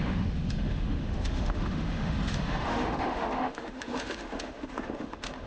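Mountain bike ridden down a rough trail: steady low rumble of wind and tyres with the chain and frame rattling and clicking over bumps. The rumble drops sharply about three and a half seconds in, leaving the rattles more apparent.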